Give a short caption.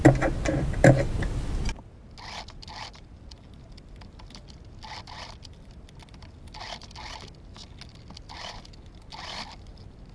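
Scissors making a series of short, faint snips into fabric at uneven intervals: 3 mm clips cut about 1 cm apart into the curved seam allowance so the bias tape can follow the curve.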